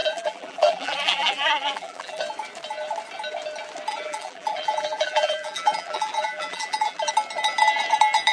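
Bells on a herd of Moncaina goats clanking continuously and irregularly as the animals walk, with one wavering bleat about half a second in. The bell sound cuts off abruptly near the end.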